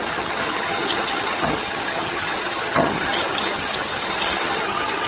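Steady hiss of water spray with a continuous high-pitched turbine whine from an AH-64E Apache helicopter taxiing through a water-cannon salute. Two faint swishes come near the middle.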